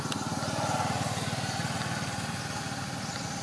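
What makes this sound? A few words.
vehicle engine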